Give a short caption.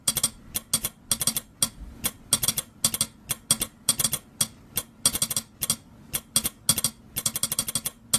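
Vintage Air Ministry sounder relay (type A) clicking out Morse code: its armature snaps against its stops in quick, irregular groups of sharp clicks separated by short gaps, following the dots and dashes being keyed.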